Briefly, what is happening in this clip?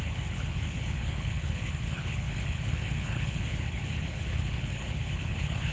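Steady low rumble of a moving motorcycle's engine and road noise, mixed with wind buffeting the camera's microphone, with no changes in pace.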